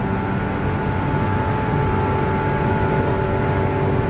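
Cabin sound of a JR 117 series electric train running at steady speed: the underfloor traction motors whine at a steady pitch over the rumble of wheels on rail.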